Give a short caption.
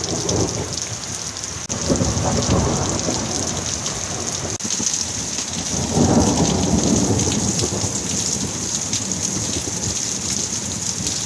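Heavy thunderstorm downpour: a steady hiss of heavy rain with water running and dripping off the roof edge, overlaid by several long rolling rumbles of thunder that swell and fade.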